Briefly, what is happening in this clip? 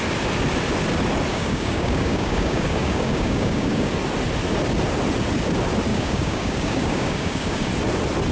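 Wind rushing over the microphone, held out of the window of a moving train, with the train's running noise under it.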